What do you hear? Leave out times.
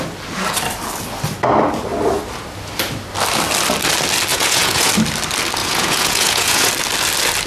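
Plastic bags around monitor cables crinkling and rustling as they are handled and pulled from the cardboard box.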